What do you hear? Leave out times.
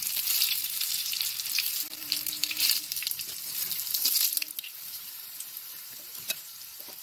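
Coated prawn-stuffed chilli cutlets sizzling as they shallow-fry in hot oil in a pan, with occasional clicks of a metal spatula turning them.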